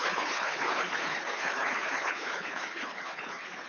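Audience applauding: dense clapping from a full room, starting to die away near the end.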